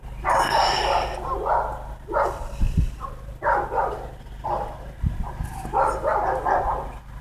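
Dogs fighting, a Cane Corso and a pit bull, snarling and barking in ragged, irregular bursts.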